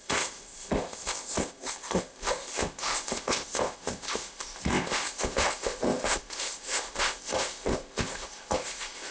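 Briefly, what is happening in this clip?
Kitchen knife cutting soft yeast dough into pieces on a wooden board, the blade knocking on the board. Light taps and handling of the dough early on.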